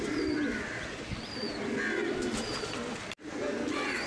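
Domestic pigeons cooing: about three low, warbling coos in a row, with the sound dropping out for an instant a little after three seconds in.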